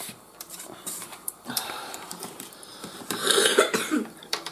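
A person coughs: a short rough burst about three and a half seconds in, with a smaller one just after.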